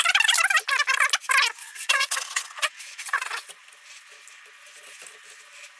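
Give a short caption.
Metal fork parts clicking and clinking as the spring is worked off a pitbike's Marzocchi-copy fork cartridge, with the nut held stuck by threadlocker.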